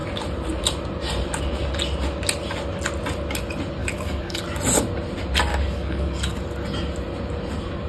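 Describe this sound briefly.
Light clinks and scrapes of a stainless-steel spoon against a steel thali while sambar is scooped.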